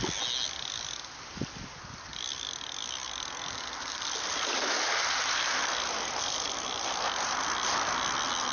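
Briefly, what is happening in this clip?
Surfcasting reel being cranked.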